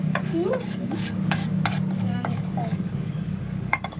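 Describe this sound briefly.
Utensils scraping and stirring in a small saucepan of melted sugar for dalgona candy: a quick run of short scrapes.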